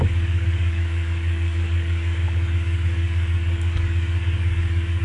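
Steady low electrical hum with an even hiss, the background noise of the recording, with a single short click shortly after the start.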